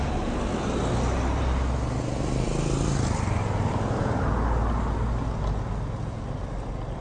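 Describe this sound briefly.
Street traffic noise and wind rush on the microphone, heard from a bicycle riding along a city street.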